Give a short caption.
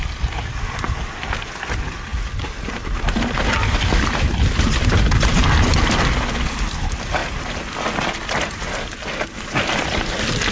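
Merida e160 electric mountain bike descending dirt singletrack: tyres rolling over dirt and leaf litter, with frequent clicks and knocks of the bike rattling over bumps. Wind buffets the camera microphone as a low rumble that swells and fades with speed.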